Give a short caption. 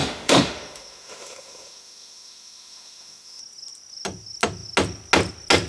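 Hammer nailing a wooden stud into a gable-end frame.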